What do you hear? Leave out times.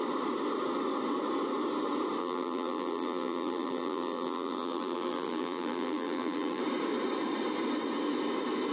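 Loud, steady test noise, a hiss with no pitch or rhythm, played through a car audio system while it is being tuned. It has no deep bass and is strongest in the lower middle.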